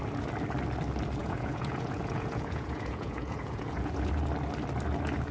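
Fish stew of tomato, onion and peppers boiling in a wide pan: a steady bubbling with many small pops.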